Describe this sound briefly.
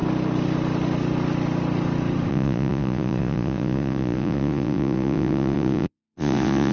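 Honda Wave 100 motorcycle's small single-cylinder four-stroke engine running steadily while climbing a mountain road.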